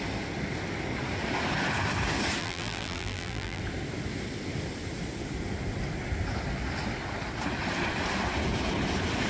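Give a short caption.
Sea waves washing against rocks and the shore, swelling louder in several surges, with wind rumbling on the microphone.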